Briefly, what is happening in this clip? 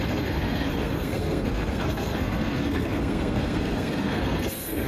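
Freight train of loaded flatcars rolling steadily past, its steel wheels rumbling and clacking over the rails.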